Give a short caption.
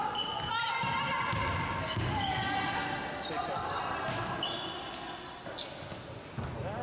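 A basketball bouncing on a wooden sports-hall floor during play, with indistinct players' and onlookers' voices, echoing in a large hall.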